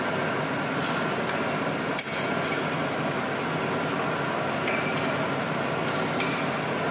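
A metal thurible and its chains clinking as incense is spooned onto the coals: two sharp metallic clinks with a short ring, one about one and a half seconds in and one near the end, with lighter clicks of the spoon and chains between them.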